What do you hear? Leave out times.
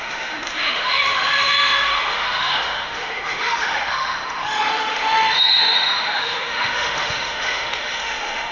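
Volleyball rally in a large gym: the ball is struck several times with dull thuds while players shout calls to each other.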